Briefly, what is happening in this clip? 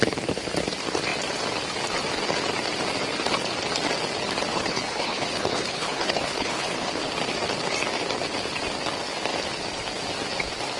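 Heavy rain falling steadily on concrete ground and roofs.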